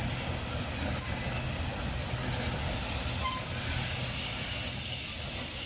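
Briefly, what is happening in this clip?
Coal hopper cars of a freight train rolling past at close range: a steady rumble of steel wheels on the rails.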